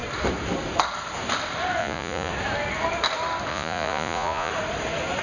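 Busy candlepin bowling alley: a steady hubbub of indistinct voices, broken by two sharp clacks of balls and pins on the lanes, about half a second in and again about three seconds in.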